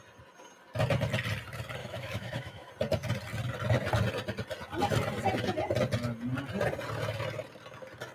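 Electric hand mixer switching on about half a second in and running, its beaters working gingerbread dough in the bowl, dropping off near the end.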